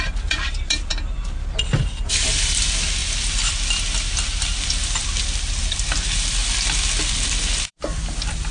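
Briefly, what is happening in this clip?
Pieces of rat meat sizzling as they fry in a pan.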